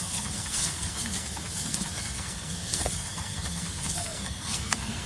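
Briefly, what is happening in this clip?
Outdoor background noise: a steady low rumble under a high hiss, with scattered faint clicks and crackles.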